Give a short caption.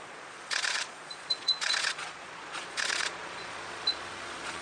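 Camera shutters firing in four short bursts of rapid clicks in continuous-shooting mode, with a few single ticks between them. A faint, steady low hum runs underneath.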